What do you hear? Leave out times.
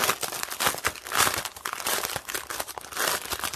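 Clear plastic bag crinkling and crackling unevenly as hands handle and open it, the packets of diamond-painting drills inside shifting with it.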